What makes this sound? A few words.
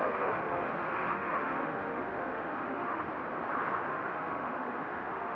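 snowfall ambience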